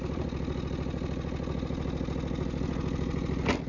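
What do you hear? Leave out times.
A John Deere 425's liquid-cooled 20 hp Kawasaki FD620D twin-cylinder engine running steadily.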